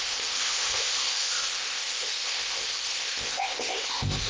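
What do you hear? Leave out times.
Freshly washed cauliflower, potato and other vegetables sizzling in hot oil in a wok, a loud, steady hiss of frying and steam. A wooden spatula stirs them.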